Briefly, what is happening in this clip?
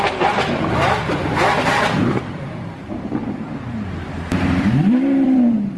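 Supercar engines revving hard through loud exhausts: the revs rise and fall again and again, with sharp pops and crackles.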